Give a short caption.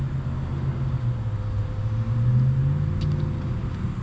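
A motor vehicle engine running.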